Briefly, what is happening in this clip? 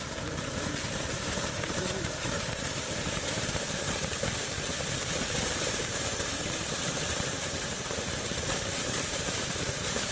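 A 200 g ground fountain firework burning with a steady spraying hiss, flecked with small crackles from its sparks.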